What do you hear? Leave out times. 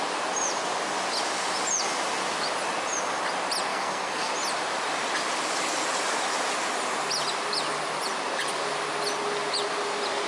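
Smooth-coated otters chirping while swimming as a group.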